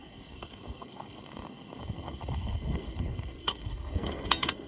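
A metal pot of food bubbling at the boil, with a few light metallic clinks from its lid, the clearest about four and a half seconds in.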